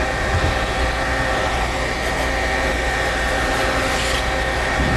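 12-volt DC exhaust fan running steadily in an RV absorption refrigerator's outside vent: an even rush of air with a faint high whine, its suction drawing hot air out from behind the fridge hard enough to hold a sheet of paper flat against the vent.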